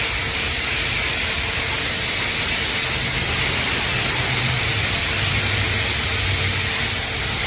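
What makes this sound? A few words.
car wash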